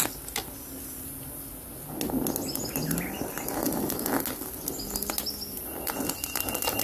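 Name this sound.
leaves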